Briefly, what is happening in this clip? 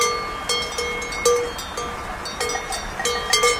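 A cowbell hung on a chain around a grazing cow's neck, clanking irregularly as the cow moves its head. It gives about twenty short metallic strikes, each ringing briefly at the same few pitches.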